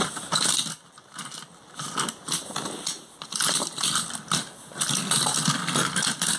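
Irregular clicks and knocks of a toy engine and tender being turned and shifted on a small wooden-railway turntable with a red disc, the engine's wheels and the turntable clattering against the wooden track pieces.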